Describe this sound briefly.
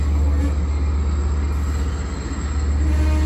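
Diesel-hauled passenger train running by with a steady deep rumble.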